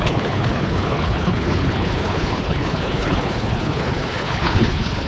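Ocean surf washing and breaking against rocks in a steady rush, with wind buffeting the microphone.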